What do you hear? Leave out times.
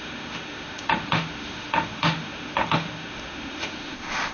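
Metal spatula clinking against a nonstick grill pan while the sandwich is pressed and turned: about a dozen sharp clicks, mostly in quick pairs.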